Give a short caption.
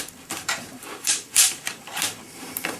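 Glass-and-epoxy moulded part and its mould being prised apart by hand with plastic wedges and a thin mylar strip: irregular sharp clicks and taps with some scraping as the part works free of the mould.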